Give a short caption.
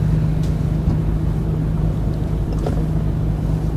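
A boat engine running with a steady low drone.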